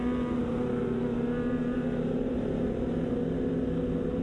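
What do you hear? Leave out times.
Motorcycle engine running under way, heard from the rider's seat, with other motorcycles riding close by; the engine note drifts slowly as the bike slows down.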